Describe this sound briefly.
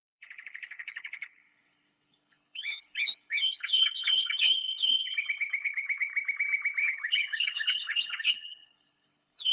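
Rapid bird-like chirps and trills in quick runs of repeated notes, broken by short pauses. It is a backing soundtrack that loops.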